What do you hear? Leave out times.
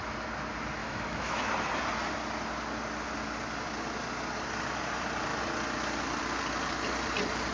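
A recovery truck's diesel engine idling steadily close by.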